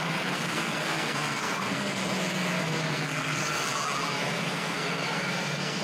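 Several 60cc two-stroke racing kart engines buzzing at high revs as karts pass along the track, the pitch wavering as they go by.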